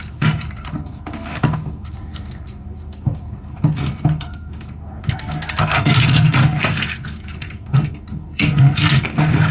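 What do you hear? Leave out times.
Toy trains and their pieces clicking and clattering as they are handled, in irregular bursts of rattling with short pauses between.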